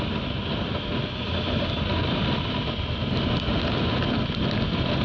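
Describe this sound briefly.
Motorcycle riding on a wet road.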